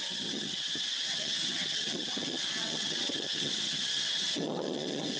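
Steady high-pitched drone of insects, with scattered faint low sounds and a brief louder noise about four and a half seconds in.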